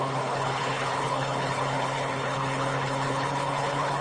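Electric stick blender running steadily at one even pitch in a glass measuring jug, puréeing a thin yellow curry sauce.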